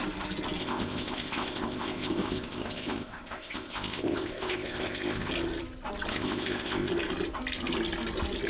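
Water running from a wall tap and splashing over hands as they are washed beneath it, with two brief dips about three and a half and six seconds in. It stops suddenly just before the end.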